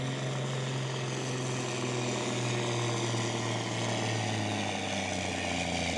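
DAF pulling truck's diesel engine running hard under full load as it drags the sled, its pitch sagging a little over the last couple of seconds.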